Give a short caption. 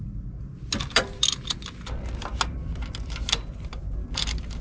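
Ratchet wrench and socket clicking and clinking against metal while bolts are worked loose at the front of an LS V8 engine.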